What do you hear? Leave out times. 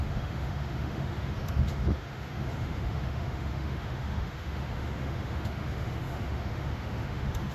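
Steady low rumble with a few light clicks and taps from hand work in a car's under-hood fuse box.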